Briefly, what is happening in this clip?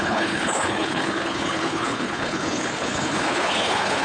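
City street traffic: cars driving past on a busy road.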